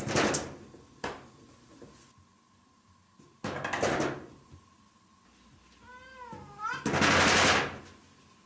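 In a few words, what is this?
sliding door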